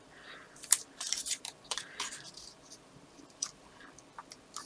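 Paper and card being handled: light rustling and a scattering of soft ticks and taps as a paper cut-out is picked up and pressed down onto a card.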